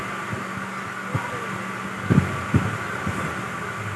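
A steady low background hum with a few soft, dull low thumps scattered through it, the strongest a little over two seconds in.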